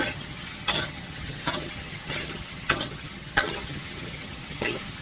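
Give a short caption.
Diced potatoes and sliced beef sizzling in a pan while being stir-fried.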